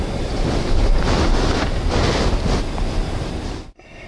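Road and wind noise inside a moving car's cabin: a steady low rumble with a few swells of hiss, cutting off suddenly just before the end.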